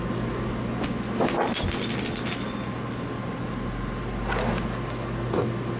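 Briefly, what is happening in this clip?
Kitten playing with cat toys on a carpet.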